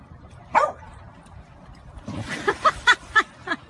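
A dog barking: one bark about a second in, then a quick run of about five barks over a rushing splash of water about two seconds in.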